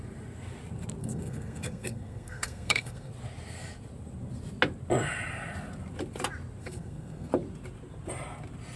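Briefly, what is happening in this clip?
Short metallic clicks and clinks of needle-nose pliers against drum-brake shoes and springs as a brake spring is worked and hooked into place.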